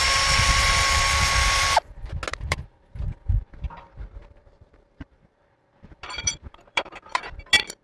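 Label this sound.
impact wrench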